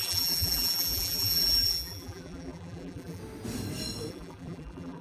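Narrow-gauge Berner Oberland Bahn train's wheels squealing on the rails: a high, ringing squeal over the low rumble of the running train, cutting off about two seconds in, with a brief fainter squeal a little after the middle.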